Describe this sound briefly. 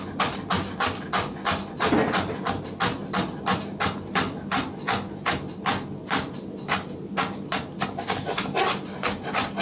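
Chef's knife chopping scallion on a plastic cutting board.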